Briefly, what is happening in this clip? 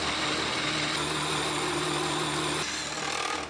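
Wood lathe motor running with a steady hum while a turning chisel cuts the spinning wooden spindle, giving a rough scraping noise.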